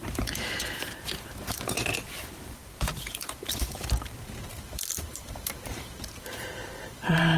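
Soft scattered clicks, taps and light rustles of small paper pieces and 3D foam adhesive pads being handled and pressed on a cutting mat, the sharpest tap about four and a half seconds in.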